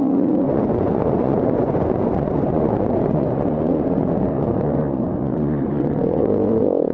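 KTM 350 Six Days enduro motorcycle's single-cylinder four-stroke engine running hard over a rough dirt track, its pitch rising and falling with the throttle. The note turns rough and choppy about half a second in, and a clearer revving pitch returns near the end.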